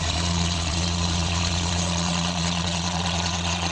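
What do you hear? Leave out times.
1979 Ford Bronco rock crawler's engine running and revving under load as the truck climbs rock and concrete ledges.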